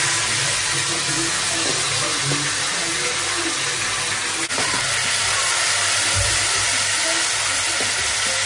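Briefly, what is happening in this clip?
Freshly boiled thenthuk noodles sizzling steadily in a pan of fried potatoes and onions as they are stir-fried with a wooden spatula, with a few knocks along the way.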